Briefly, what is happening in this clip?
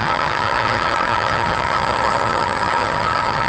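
A train running on the rails, its rushing wheel noise slowly fading as it draws away, with crickets chirping steadily.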